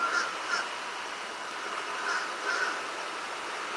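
A few short, faint bird calls, cawing in character, over a steady faint outdoor background hum.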